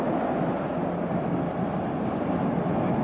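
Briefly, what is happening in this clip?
Ocean surf breaking and washing up a sandy beach: a loud, steady rush of waves.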